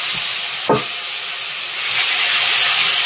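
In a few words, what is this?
frying food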